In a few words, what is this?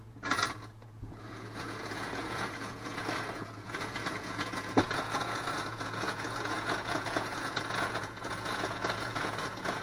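coin sorter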